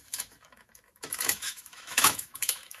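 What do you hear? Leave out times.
Plastic protective coating being peeled off the back of a cut glass mirror tile: irregular crackling and ticking, with a few louder snaps along the way.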